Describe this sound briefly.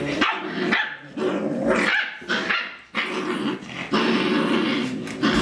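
Eight-week-old Rottweiler puppies play-fighting, growling and barking in a run of rough, repeated bursts.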